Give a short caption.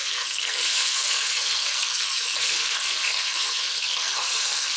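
Small whole onions (shallots) sizzling steadily in hot sesame oil in a clay pot, just after being dropped in.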